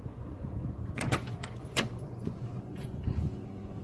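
Key turning in a front door lock and the latch and lever handle clicking as the door is opened, with keys jangling on their lanyard. It is a run of sharp clicks, the loudest about two seconds in, ending in a soft low thud.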